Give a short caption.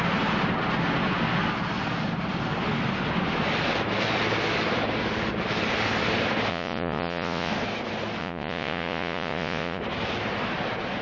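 Aircraft engines running: a steady rushing noise with a low hum underneath, fading gradually.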